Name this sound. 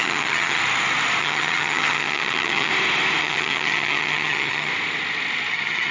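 tractor engine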